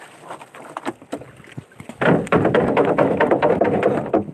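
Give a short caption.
Wooden sticks of a gill net knocking and clattering against one another and the boat's side as the net is hauled aboard by hand.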